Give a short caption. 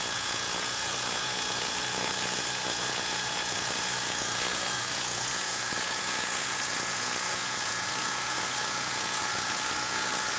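Craftsman 20V brushless impact driver hammering steadily under heavy load as it drives a 6-inch lag screw into a log without a pilot hole.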